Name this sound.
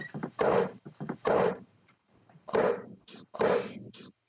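darts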